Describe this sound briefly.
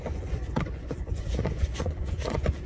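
Screwdriver driving the screws of a plastic chalk line case: irregular small clicks and scrapes.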